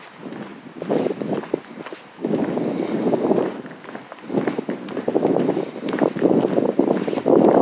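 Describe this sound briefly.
A person's footsteps walking on a paved asphalt trail, coming in uneven, irregular bursts of noise with a few sharper clicks.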